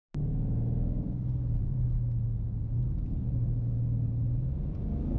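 Dodge Charger R/T's 5.7 Hemi V8 driving at low speed, a steady deep exhaust drone heard from inside the cabin; the revs begin to climb near the end.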